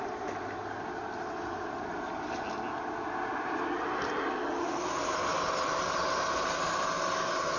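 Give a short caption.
Gauge 1 model trains running on outdoor track: a steady mechanical whine.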